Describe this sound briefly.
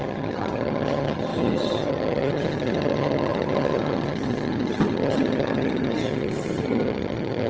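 Steady mechanical hum of running laboratory equipment.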